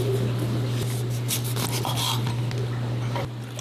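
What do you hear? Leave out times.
Food preparation on a wooden cutting board: a chef's knife chopping red onion in a run of sharp knocks, with scraping and clinks of a bowl and utensils, over a steady low hum.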